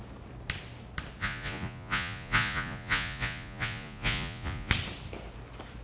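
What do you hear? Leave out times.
Chalk writing on a chalkboard: a run of short sharp taps and scratches as figures are written.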